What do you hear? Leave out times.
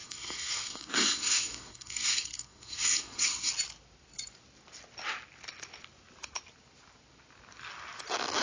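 Small seed beads rattling as they are poured and shaken out of a heart-shaped tin and a plastic container onto slime in a tray. There are several short hissing pours with sharp taps of the container.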